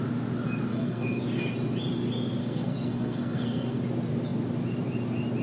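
Small songbirds giving short, scattered chirps and brief high whistles over a steady low hum.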